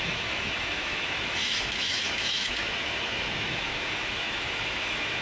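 Steady rushing hiss of airflow in a Boeing 737-800 cockpit on final approach with the landing gear down. About one and a half seconds in, it is broken by a brief ragged burst of crackly noise lasting about a second.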